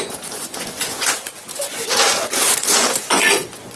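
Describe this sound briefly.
Short rustling noises, about half a dozen, spaced irregularly.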